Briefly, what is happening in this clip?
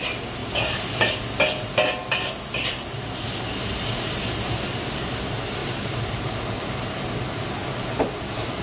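A metal spatula clinking and scraping against a wok as chicken and sliced onion are stir-fried.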